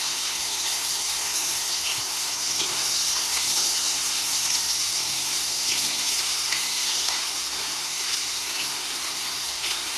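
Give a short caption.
Battered cassava sticks deep-frying in hot oil in a stainless steel frying pan.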